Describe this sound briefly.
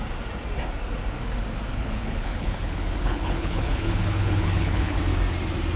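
Street traffic noise, with a city bus's engine running close by.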